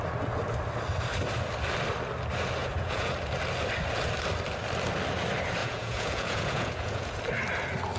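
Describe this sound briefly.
Walker riding mower's engine idling steadily, with wind on the microphone and scattered short crackling noises.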